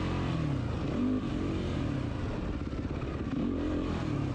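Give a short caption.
Quad's engine revving hard and easing off over and over under racing throttle.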